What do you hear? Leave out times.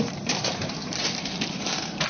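Clear plastic packets crinkling and rustling in irregular crackles as jewellery pieces are handled among them.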